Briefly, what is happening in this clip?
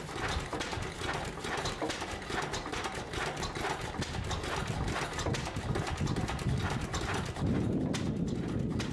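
Vintage Lister stationary engine running, a fast, steady clatter of clicks and knocks.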